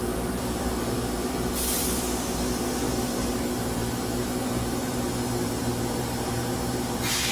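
An Osaka Metro 20 series subway train standing at the platform, its onboard equipment humming steadily. Two short hisses of released air come from the brakes, one about one and a half seconds in and a louder one near the end.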